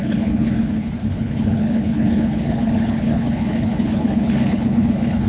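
Rock buggy engine running at low, steady revs as the buggy crawls slowly up a steep boulder.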